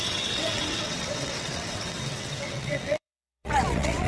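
Busy street background: steady traffic noise with faint voices in the distance. About three seconds in, the sound cuts out completely for half a second, then returns with voices nearer by.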